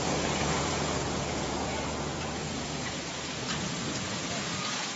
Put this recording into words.
MS stereo recording of a mix of standard for the season, strong northern winds. I wasn't prepared for such conditions, thus this mix, as many attempts resulted in unusable recordings. ZoomH2n